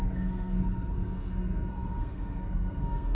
völklingen, völklinger hütte, gebläsehalle
gebläsehalle des weltkulturerbes, hier mit klängen einer permanenten installation von stephan mathieu
soundmap d: social ambiences/ listen to the people - in & outdoor nearfield recordings